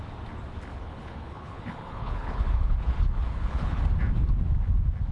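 Wind buffeting a handheld camera's microphone, a ragged low rumble that grows louder about two seconds in.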